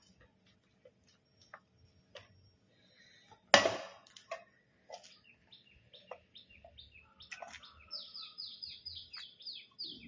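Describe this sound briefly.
Scattered knocks and clicks of handling a plate and roasted eggplants being peeled.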